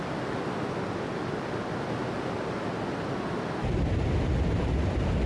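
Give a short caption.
Steady rushing of river water over rapids and a weir.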